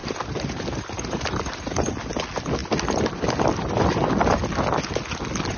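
Horses' hoofbeats clip-clopping on a trail as the horses are ridden along.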